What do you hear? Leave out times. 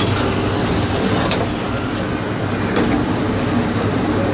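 Chicken, onion and tomato frying in a karahi while being stirred with a wooden spatula.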